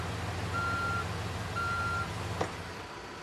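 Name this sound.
reversing alarm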